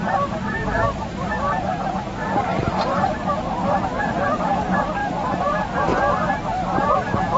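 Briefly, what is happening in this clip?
A distant flock of sandhill cranes calling, many overlapping calls in a steady, faint chorus, with ducks among them.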